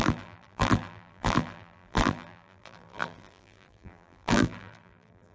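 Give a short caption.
Gunshots on a shooting range, each with a short echo.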